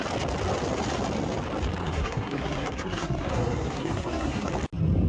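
Steady rushing noise of wind and choppy harbour water, with a motorboat speeding past. Near the end it cuts off abruptly and gives way to a low steady hum.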